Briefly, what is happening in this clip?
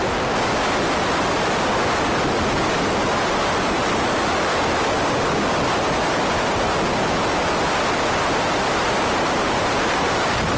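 Loud, steady rush of freefall wind blasting across the camera's microphone during a tandem skydive.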